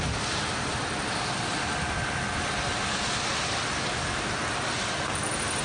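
Crickets chirring in a fast, even, high-pitched pulse over a steady outdoor hiss, with louder trills coming in near the end.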